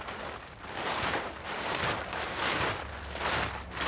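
Woven plastic house wrap rustling and crackling as it is pulled and unrolled against a stud wall, in repeated swishes with a few sharp snaps.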